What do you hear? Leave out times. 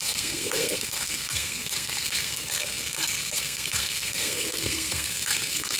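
Eel pieces sizzling in a metal wok over a wood fire, a steady frying hiss broken by frequent sharp clicks and scrapes as the food is stirred against the pan.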